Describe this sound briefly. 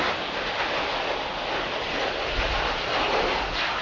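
Twin-engine widebody jet airliner taking off at high thrust.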